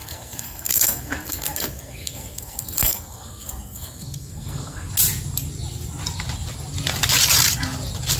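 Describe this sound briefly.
Bamboo being split and broken into thin slivers by hand: a string of sharp cracks and snaps.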